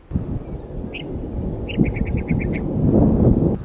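A low rumbling noise begins suddenly just after the start. A small bird calls over it: one short note about a second in, then a quick run of about seven high notes.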